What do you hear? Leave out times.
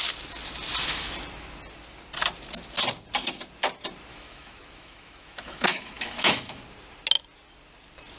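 Plastic ink cartridges being pushed into a Canon Pixma MX922 printhead, a series of irregular clicks and rattles of plastic on plastic as they seat.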